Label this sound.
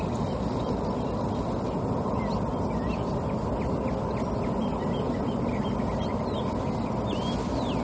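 birds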